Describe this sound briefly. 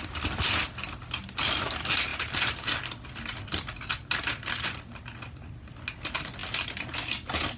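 Irregular bursts of clicking and rattling from small hard objects being handled, with short pauses between the bursts.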